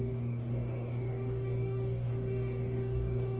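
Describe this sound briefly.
Steady electrical hum of a powered-up Haas ST-20 CNC lathe standing idle, its motors and fans running. A low drone sits under a couple of higher steady tones that drop in and out.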